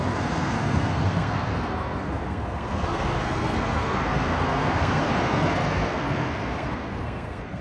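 Steady city traffic noise, a continuous rumble and hiss of road vehicles, easing slightly near the end.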